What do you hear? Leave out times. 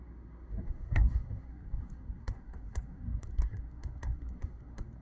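Laptop keyboard being typed on.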